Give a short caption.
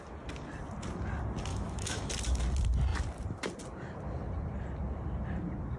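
Outdoor walking sounds: footsteps on an asphalt path, with a few short sharp clicks and a low rumble of phone handling or wind.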